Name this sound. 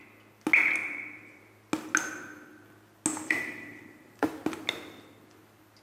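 chime music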